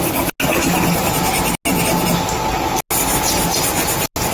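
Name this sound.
pencil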